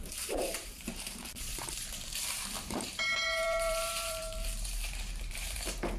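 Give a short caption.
Crinkly toy wrappers being crumpled and torn open by hand, with scattered sharp crackles.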